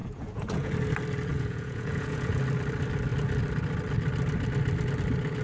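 1975 Evinrude 15 hp two-cylinder two-stroke outboard starting easily on the first pull and then running at a steady idle from about half a second in.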